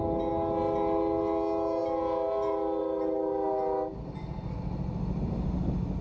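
Air horn of a GE C40-8W diesel locomotive blowing one long multi-note chord as a crossing warning, cutting off suddenly about four seconds in. The rumble of the locomotive's diesel engine and wheels passing close by follows.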